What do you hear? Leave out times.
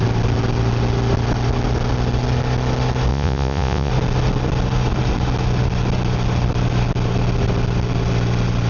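Motorcycle engine running steadily at cruising speed, with wind and road noise; the engine pitch drifts only slightly.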